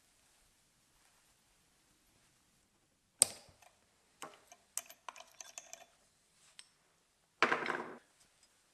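Stihl MS 260 chainsaw parts handled on a wooden workbench. A sharp metal knock about three and a half seconds in is followed by a run of lighter clicks and rattles, then a short scrape about seven and a half seconds in.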